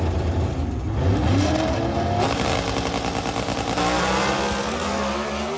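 Super Gas drag cars' V8 engines revving on the starting line, then launching about three and a half seconds in and accelerating hard away, the engine pitch climbing as they run and the sound easing toward the end.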